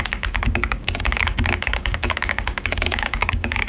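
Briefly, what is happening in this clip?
Continuous fast typing on a custom mechanical keyboard: a Lychee G80 with Krytox 105-lubed Gateron White Pro linear switches, lubed stabilizers, painter's tape mod and off-white XDA keycaps.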